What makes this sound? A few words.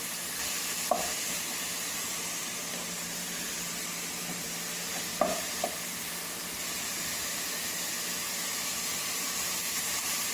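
frying food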